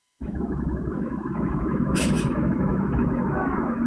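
Low, rumbling background noise on an open call line, cutting in suddenly about half a second in after dead silence, with one brief sharp noise about two seconds in.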